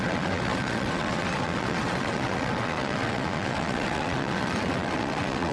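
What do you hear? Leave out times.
Freight cars rolling past close by: a grain train's covered hoppers, with steady wheel-on-rail rumble and clicking over rail joints, and some high wheel squeal on the curve.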